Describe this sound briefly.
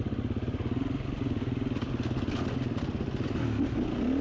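Gas Gas 350 dirt bike's four-stroke single-cylinder engine running under way, its revs rising and falling again and again as the throttle opens and closes.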